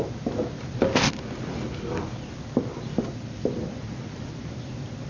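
Wooden spoon stirring thick melted herbal soap in an enamel basin, with a few light knocks and one sharper knock a little under one and a half seconds in, over a low steady hum.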